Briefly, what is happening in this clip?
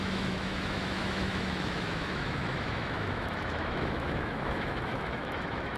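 ParkZone T-28 electric park flyer heard from its onboard camera.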